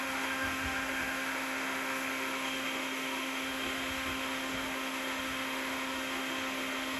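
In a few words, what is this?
vacuum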